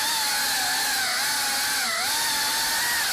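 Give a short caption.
GEPRC CineLog35 cinewhoop's motors and ducted propellers whining loudly, heard from the on-board camera, the pitch rising and falling with the throttle as the drone flies.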